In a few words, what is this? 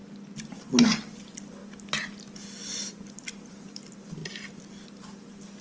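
spoon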